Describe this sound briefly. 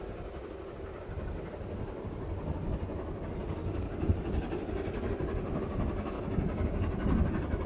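Steam-hauled train running on the line.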